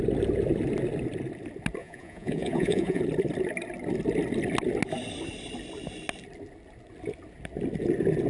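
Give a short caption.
Scuba regulator breathing underwater: a hiss on each inhale.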